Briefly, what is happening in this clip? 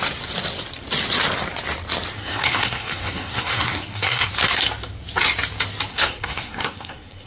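Clear plastic wrapping crinkling and rustling in irregular handfuls as it is handled and pulled open.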